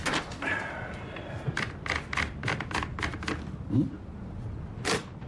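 Manual typewriter being handled as a sheet of paper is fed in and rolled into place: a run of irregular mechanical clicks and clacks, with one loud sharp clack about five seconds in.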